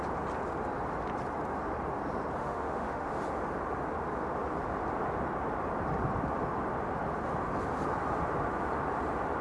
Gagarin Square. I recorded what was happening around me. Mostly you can hear the sound of passing cars. The evening of January 27, 2020. The sound was recorded on a voice recorder.